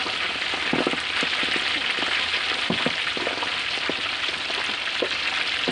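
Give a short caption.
Pork belly chunks deep-frying in a wok of hot oil: a steady sizzle with frequent sharp pops and crackles.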